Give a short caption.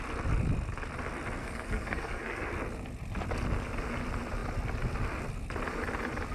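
Wind buffeting the microphone of a mountain bike descending fast, over the crunch and rumble of knobby tyres rolling on a loose gravel trail.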